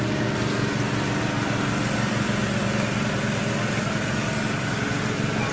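Small engine-driven water pump running steadily, sucking floodwater out through hoses.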